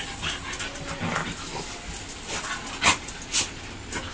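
Several excited dogs panting and whimpering, with short scuffles and clicks of claws on a tile floor.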